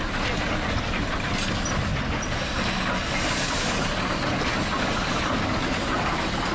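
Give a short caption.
Steam locomotive hauling passenger coaches slowly past, hissing steam and clanking.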